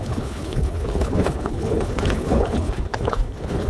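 Nor'easter wind buffeting the microphone in a steady low rumble, with scattered light ticks through it.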